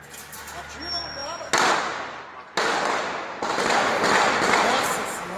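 Gunfire in a shootout between robbers and police, heard from across the street through a phone microphone: sudden loud bangs, the first about two seconds in, then more about a second apart, each leaving a long echoing tail.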